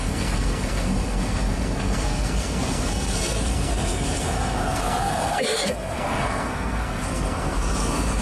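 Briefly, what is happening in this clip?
Covered hopper cars of a manifest freight train rolling past close by: a steady loud rumble of wheels on rail.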